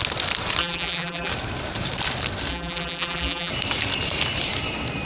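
Dry leaf litter crackling and rustling: a scatter of small sharp ticks and crunches, thick at first and thinning out over the seconds.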